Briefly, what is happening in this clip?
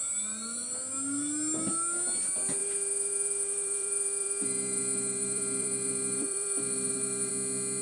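CNC wood router spindle with a 4 mm end mill spinning up after the job is started.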